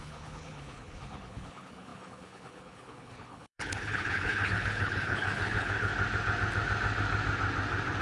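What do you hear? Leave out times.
Vintage train carriages rolling past on the track, fairly quietly.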